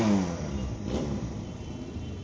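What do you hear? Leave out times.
Motorcycle engines revving in repeated bursts.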